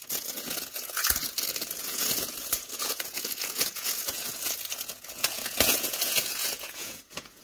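Plastic shrink-wrap crinkling and tearing as it is peeled off a DVD case and crumpled by hand: a dense run of crackles with sharper snaps now and then, dying away near the end.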